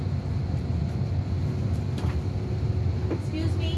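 Steady low rumble of an airliner's cabin air-conditioning and ventilation, with a faint constant hum above it.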